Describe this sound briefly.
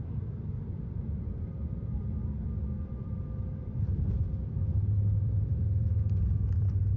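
Cabin noise of an Embraer 175 rolling out on the runway after landing: a steady low rumble from its CF34 turbofans and the rolling wheels, with a faint engine whine.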